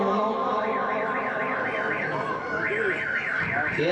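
A high warbling tone that sweeps up and down about four times a second, in two runs with a short break between them, like an alarm.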